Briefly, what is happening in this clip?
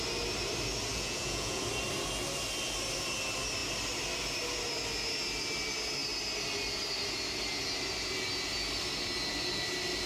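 Boeing 757-300's twin turbofan engines running at taxi power as the airliner rolls up to the stand.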